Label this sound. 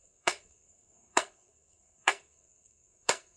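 screwdriver tapping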